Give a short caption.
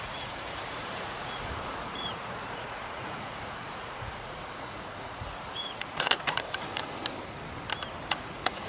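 Seabird cliff ambience.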